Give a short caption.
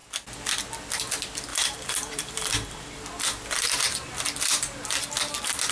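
A plastic 3x3 speedcube, the Rubik's Speed Cube made by GAN, being turned fast in a timed solve.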